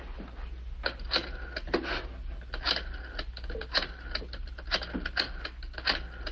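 Rotary-dial telephone being dialed: a run of quick, uneven mechanical clicks as the dial is turned and spins back for one digit after another, over a steady low hum.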